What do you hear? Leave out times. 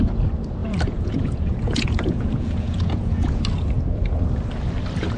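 Steady low rumble of wind and water around a fishing kayak.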